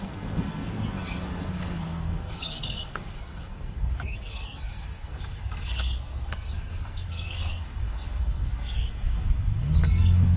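Small birds chirping in short high calls, about one a second, over a low engine hum that grows clearly louder about nine and a half seconds in.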